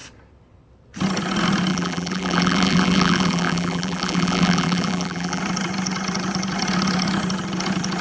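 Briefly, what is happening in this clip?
OS Sirius 7 FR7-420 seven-cylinder four-stroke radial engine, converted to CDI ignition and turning a 24x10 wooden propeller, being started.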